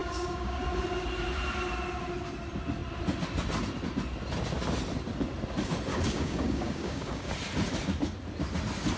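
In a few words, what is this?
freight train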